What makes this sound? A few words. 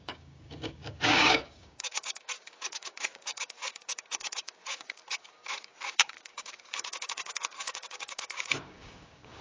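file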